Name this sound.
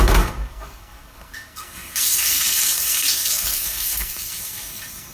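thump and hiss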